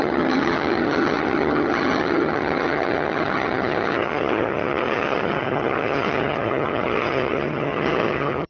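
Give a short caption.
BR Class 485/486 ex-London Underground electric train running on the track, its wheels clattering rhythmically over the rail joints.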